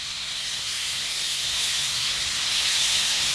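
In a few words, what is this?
steam locomotive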